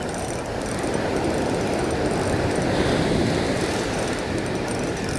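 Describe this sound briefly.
Loud steady rush of breaking surf with wind rumbling on the microphone.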